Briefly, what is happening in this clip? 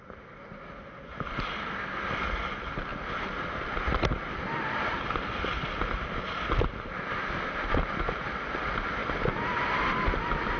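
Skis running and scraping over packed snow during a fast downhill run, with wind rushing over the action camera's microphone.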